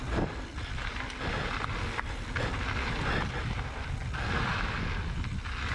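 Wind buffeting the microphone of a mountain bike riding down a trail, a steady heavy rumble with tyre noise and a few sharp knocks and rattles from the bike.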